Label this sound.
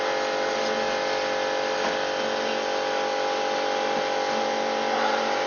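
sawmill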